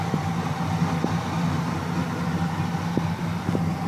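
Stock 350 Chevy small-block V8 idling steadily, a low, even hum through headers and turbo mufflers, with a few light clicks over it.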